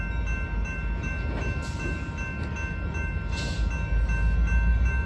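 Railroad grade-crossing warning bell ringing steadily while the gates are down, over a low rumble that grows louder about four seconds in. Two short hisses come partway through.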